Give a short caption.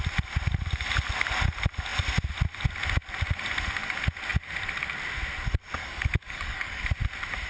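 Skis running fast over packed snow, heard through a helmet-mounted GoPro: a loud rush of wind and scraping with frequent knocks and clatters.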